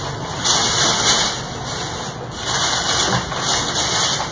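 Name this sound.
plastic bag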